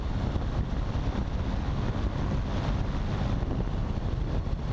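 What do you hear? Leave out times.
Wind buffeting the microphone of a camera mounted on a paramotor in flight, a loud steady rumble.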